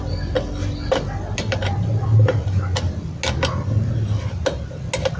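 Irregular light clicks and taps, about one or two a second, from a Citroën 2CV cooling fan being handled and turned over by hand, over a faint low hum.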